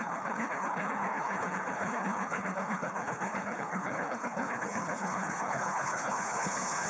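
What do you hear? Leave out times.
A passing train rumbling along the line.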